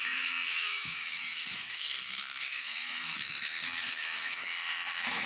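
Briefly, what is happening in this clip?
Oral-B electric toothbrush running with a steady buzz while a long-tailed macaque bites and chews on the brush head; the pitch sags briefly now and then under the load.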